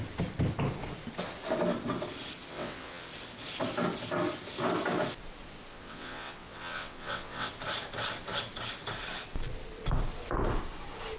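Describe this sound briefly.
A paintbrush scrubbing a finish onto a small oak block in quick, repeated strokes, with the bristles also working in a glass jar of finish.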